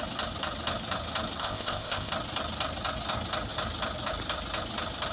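Mitsubishi Fuso 220PS dump truck's six-cylinder diesel engine idling, with a steady rhythmic clatter of about six beats a second.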